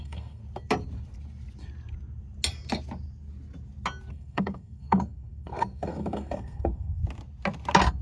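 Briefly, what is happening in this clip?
Irregular metallic clicks and clinks of a car battery hold-down bracket and its hardware being fitted over a 12-volt battery.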